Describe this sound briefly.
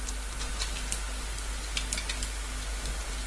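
Computer keyboard keys and mouse buttons clicking now and then, about a dozen separate clicks, over a steady low hum.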